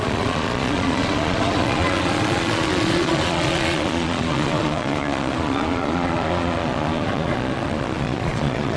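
NASCAR stock car's V8 engine heard from the in-car camera at racing speed, its pitch rising and falling slowly through the laps.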